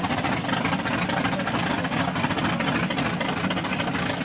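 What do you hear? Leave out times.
Fox-body Ford Mustang drag car's engine idling steadily at the starting line.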